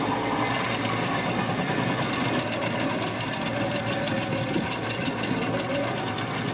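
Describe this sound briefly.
Excavator-mounted stump grinder's spinning cutter wheel chipping into a stump in a fast, steady chatter, with a screw-type stump crusher boring into wood and the excavators' diesel engines running under load.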